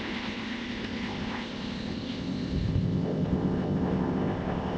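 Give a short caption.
Quadcopter's electric motors and propellers buzzing steadily, heard from the camera on the drone itself.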